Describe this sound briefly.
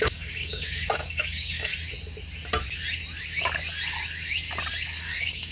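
Insects droning steadily, with scattered sharp clicks and knocks of things being handled.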